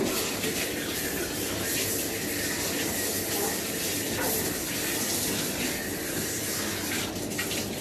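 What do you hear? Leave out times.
Water spraying from a handheld bathing sprayer onto a wet dog's coat in a grooming tub, rinsing out shampoo. A continuous hiss of spray with a few brief dips.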